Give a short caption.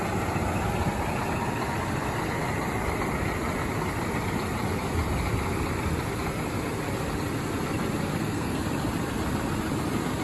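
Scania G420 tractor unit's diesel engine idling steadily.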